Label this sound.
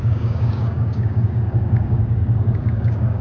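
engine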